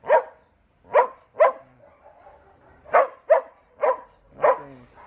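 Border Collie barking: seven short, sharp barks, some in quick pairs, with brief pauses between.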